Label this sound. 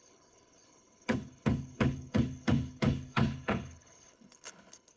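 hammer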